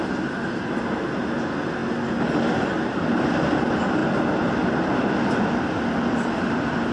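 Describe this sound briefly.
Gwangju Metro Line 1 subway train running through a tunnel, heard from inside the car: steady wheel and running noise with a motor whine that rises in pitch as the train gathers speed.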